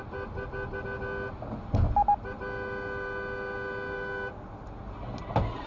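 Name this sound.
car horn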